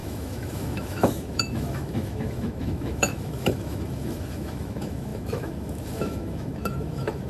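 Metal spoon and chopsticks clinking and scraping against a ceramic rice bowl as rice is stirred and scooped, with a few sharper clinks in the first half.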